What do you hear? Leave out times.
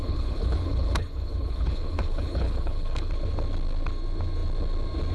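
Four turbofan engines of an Avro RJ100 airliner spooling up to takeoff power, heard from the cockpit.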